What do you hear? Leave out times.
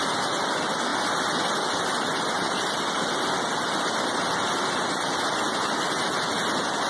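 Rushing floodwater of a swollen, overflowing river: a loud, steady wash of churning rapids and standing waves.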